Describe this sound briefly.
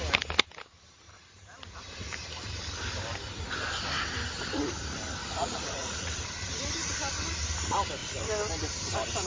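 Outdoor ambience of a group walking: a low, uneven rumble of wind on the microphone and a steady hiss, with faint voices of people nearby.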